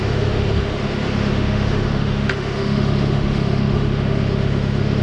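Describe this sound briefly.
Tractor diesel engine running steadily at constant speed, heard close up while it pulls a plastic mulch layer.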